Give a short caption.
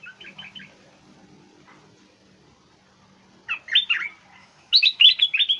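Stripe-throated bulbul singing: four loud phrases of quick bubbling notes, each starting high and falling, the last phrase the longest, with soft chatter between them.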